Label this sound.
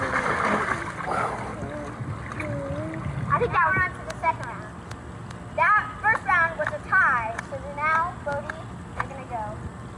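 water slide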